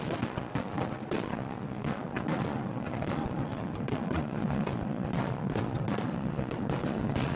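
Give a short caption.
Fireworks display finale.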